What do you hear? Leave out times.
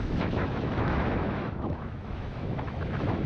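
Mountain bike riding fast down a loose, stony trail: steady wind noise on the microphone over the rumble of tyres on gravel, with frequent knocks and rattles as the bike hits bumps and stones.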